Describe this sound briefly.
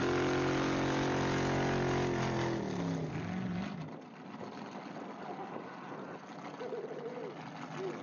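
Supercharged Holden drag car's engine at full throttle.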